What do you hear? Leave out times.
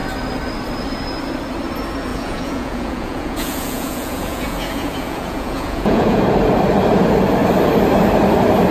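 MBTA Red Line subway train pulling into an underground station and running along the platform, a steady rumble of wheels and motors with faint wheel squeal.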